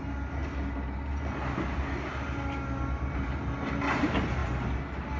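Diesel engine of a grapple-equipped material-handling excavator running steadily under load while the grapple works scrap metal in an open wagon, with a louder burst of crunching, scraping metal about three and a half seconds in.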